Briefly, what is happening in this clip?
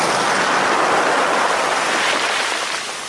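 Ocean surf washing onto a sandy beach.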